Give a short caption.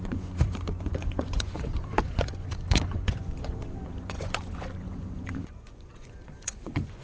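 Electric trolling motor humming steadily.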